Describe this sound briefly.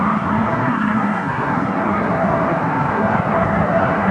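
Twin rear-mounted turbofan engines of a regional jet at taxi power: a steady rumble with a high whine, slowly getting louder as the jet comes closer.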